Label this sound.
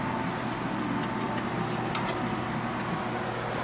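wrench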